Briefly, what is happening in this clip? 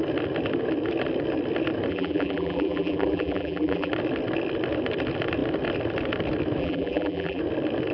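Steady wind and tyre noise from a road bike moving along tarmac, picked up by a handlebar-mounted action camera: a constant rushing hum. A few brief knocks stand out.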